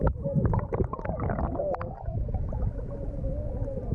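Sound picked up by a GoPro submerged in its waterproof housing: a constant muffled low rumble of moving water, with a cluster of clicks and knocks against the housing in the first two seconds. Faint, warbling, muffled voices from above the surface come through.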